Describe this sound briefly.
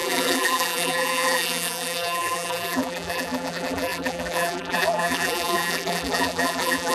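Famel Zundapp moped's small two-stroke single-cylinder engine held at high revs.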